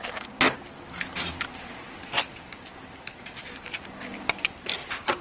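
Sharp irregular clicks and short scrapes of a screwdriver and fingers working at the plastic casing of a barbecue igniter as it is taken apart, with a run of louder clicks near the end.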